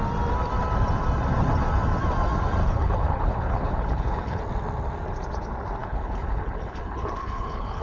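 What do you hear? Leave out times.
Electric bike under way: the motor's whine rising and falling in pitch with speed, over a steady low rumble of wind and tyre noise.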